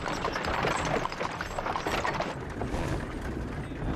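Horse hooves clopping with a cart rattling: a dense run of irregular knocks over a steady rumble.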